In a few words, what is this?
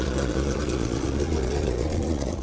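race car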